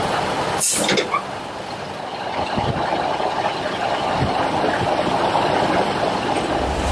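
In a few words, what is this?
travel lift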